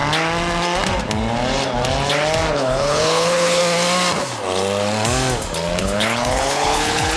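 Drift cars' engines revving hard while sliding sideways, the pitch rising and falling as the throttle is worked, with tyre squeal.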